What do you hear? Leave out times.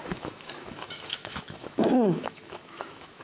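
Close-up eating sounds from fish stew and lettuce eaten by hand: wet mouth smacks, chewing and small clicks.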